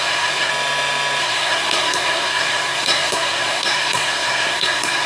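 Control-panel buttons on a FlashForge Creator 3D printer clicking about four times, each press followed by a fainter release click, as a calibration value is stepped through the menu. A steady hum from the switched-on printer runs underneath.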